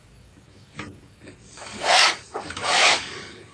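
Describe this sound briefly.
Hands pressing a netbook's plastic palm-rest top case down onto its base.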